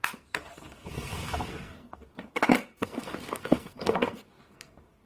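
Handling noise close to the microphone: a few clicks, then a stretch of rubbing, then several sharp knocks and clatters as makeup items and the phone are moved about, the loudest about two and a half seconds in.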